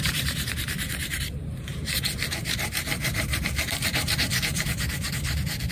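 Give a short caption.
Green wax crayon rubbed rapidly back and forth over construction paper, a steady rubbing of many quick strokes as a large area is coloured in, broken by a few brief silences.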